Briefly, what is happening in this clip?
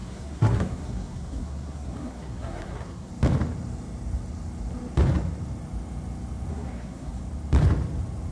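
Aerial fireworks shells bursting, about ten sharp booms at uneven intervals over a steady low rumble.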